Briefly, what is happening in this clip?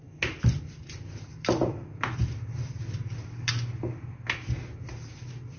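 Wooden rolling pin rolling out a round of dough on a stone countertop, with scattered light knocks and clicks as the pin and dough are set down and turned, over a low steady hum.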